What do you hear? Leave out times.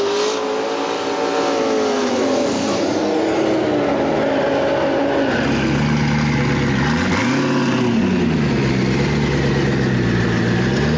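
Twin-turbocharged Corvette ZR1 LS9 V8 at a drag strip.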